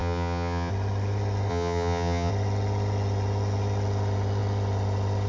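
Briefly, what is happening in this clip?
Supercharged Mazda MX-6 engine running steadily at a constant speed, heard close up at its front-mount cold air intake.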